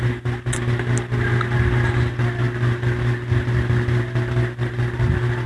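A steady low hum made of a few held tones, with a single sharp click about half a second in.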